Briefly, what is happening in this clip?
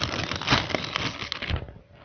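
Clear plastic zip-top bag crinkling and rustling as it is handled.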